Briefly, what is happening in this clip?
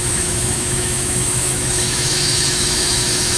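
Epson L3210 ink-tank printer printing a test page.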